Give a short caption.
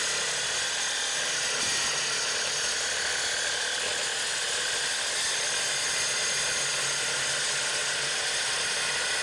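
Evolution EVOSAW180HD metal-cutting circular saw running steadily under load while ripping through 3/8-inch steel plate, a high whine over a dense metallic hiss.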